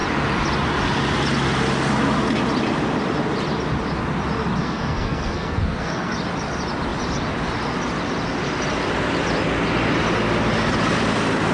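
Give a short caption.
Street traffic: road vehicles passing one after another, the sound swelling and fading.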